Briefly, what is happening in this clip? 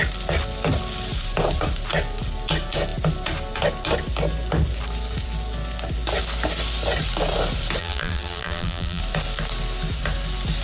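Chopped onion is scraped off a wooden board into hot oil in a pan.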